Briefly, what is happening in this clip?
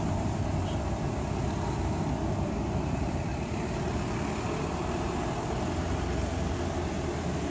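City street traffic: motorcycles and a city bus running past, a steady wash of engine and road noise.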